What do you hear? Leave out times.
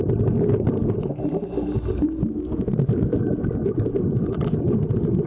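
Underwater sound of a diver's breathing.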